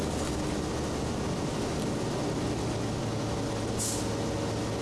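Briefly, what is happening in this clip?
2002 Blue Bird 40-foot transit bus with a Cummins ISC inline-six diesel running, heard from inside the passenger cabin.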